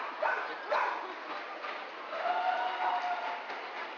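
A dog barks three times in quick succession, about half a second apart, followed by a drawn-out steady note in the second half.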